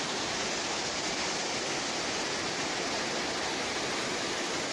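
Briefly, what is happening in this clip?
Steady rushing of the Tirathgarh waterfall, water pouring down rock ledges.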